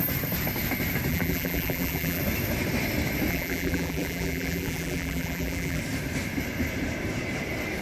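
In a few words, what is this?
freight train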